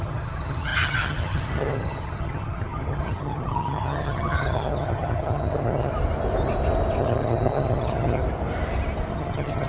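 Thin high whine of a small RC airplane's electric motor and propeller flying overhead, its pitch drifting up and down and rising again near the end. Birds call a few times over it, and wind rumbles on the microphone.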